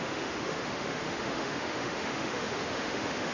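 Mountain creek's small waterfall, white water pouring over rocks in a steady, loud rush.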